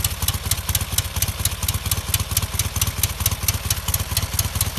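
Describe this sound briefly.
1969 Ural motorcycle's air-cooled flat-twin engine idling steadily with an even, rhythmic exhaust beat.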